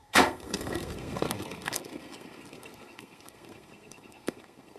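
A sudden loud crack, then a herd of eland bolting: hooves drumming and clattering on dry ground, loud for about two seconds and then fading away.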